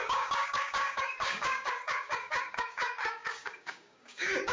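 High-pitched, rapid laughter in short, regular "ha" pulses, about five or six a second. It breaks off for a moment near the end, then starts again.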